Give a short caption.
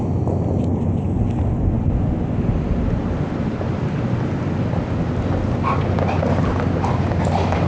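A Great Pyrenees playing with a tennis ball on rubber floor mats: scattered paw thumps, scuffs and knocks at irregular intervals, with a steady low hum underneath.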